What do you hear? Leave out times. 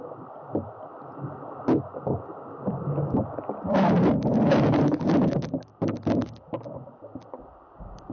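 Pool water lapping and sloshing against a floating waterproof camera, heard muffled, with scattered small knocks.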